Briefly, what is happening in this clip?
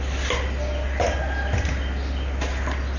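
Scattered light clicks and taps of kitchen utensils and steel containers being handled, about seven in all.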